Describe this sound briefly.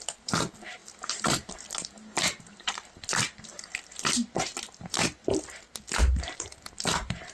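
Hands kneading a large mass of bread dough in a metal basin.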